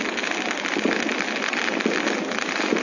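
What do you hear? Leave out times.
A ground firework spraying sparks: a steady hiss full of dense crackling.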